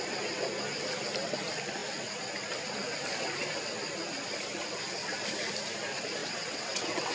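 Steady background hiss with faint, high, steady tones and a few faint clicks near the end; no single clear event.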